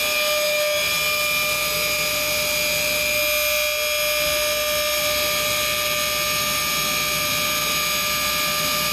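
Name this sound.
hydraulic pump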